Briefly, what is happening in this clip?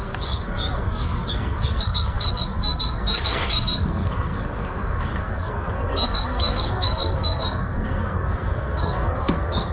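A songbird singing three phrases, each a run of quick down-slurred notes going into a steady trill, over wind rumble on the microphone.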